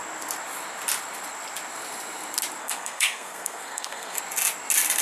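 A knife cutting and peeling the fibrous outer sheaths off a cabbage palm (swamp cabbage) stalk: scattered short crisp snaps and scrapes, then a longer rough tearing scrape near the end.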